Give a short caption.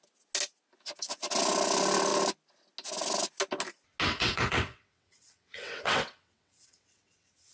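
Fine-toothed hand saw cutting a wooden dowel plug flush with a wooden vice jaw: stretches of rapid rasping scraping.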